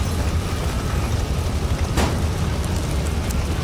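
Steady low rumble of outdoor background noise, with a faint click about two seconds in.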